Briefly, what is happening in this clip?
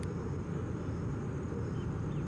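Steady rush of river water flowing over rocks, with insects chirping high above it in an even, repeating pulse.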